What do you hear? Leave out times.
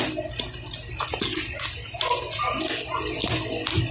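Clear plastic coin-album pockets crinkling and crackling as fingers press and slide coins inside them, a run of irregular sharp clicks.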